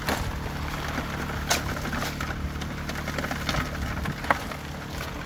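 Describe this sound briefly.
Small gasoline water pump running steadily to feed a highbanker, with water rushing through the sluice and screen. Now and then a sharp clatter of shovelled gravel and rocks cuts in.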